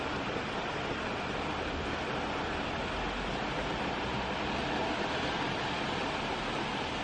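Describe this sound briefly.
Heavy rain pouring steadily onto a wet street, a loud, even hiss of a downpour.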